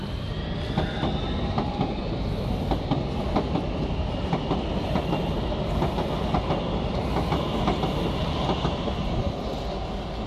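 Oslo Metro MX3000 train rolling past close by: a steady low rumble, its wheels clattering irregularly over the rail joints, and a thin high whine over the top.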